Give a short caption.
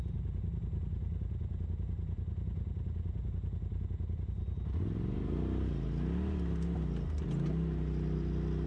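Polaris RZR side-by-side's engine heard from the cab, chugging at low, steady revs while crawling over rocks.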